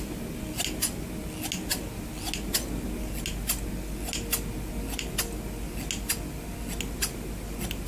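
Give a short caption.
Metal hairdressing scissors snipping at a lock of wig hair close to the microphone.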